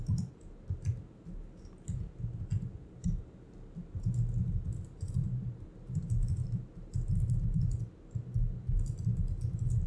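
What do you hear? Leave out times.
Typing on a computer keyboard in irregular runs of keystrokes with short pauses between them.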